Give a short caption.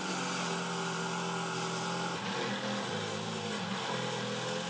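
Ferrari F430's V8 being started: the starter whirs.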